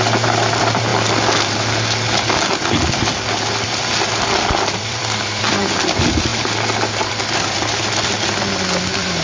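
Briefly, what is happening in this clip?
Bissell Helix vacuum cleaner running with a steady motor hum.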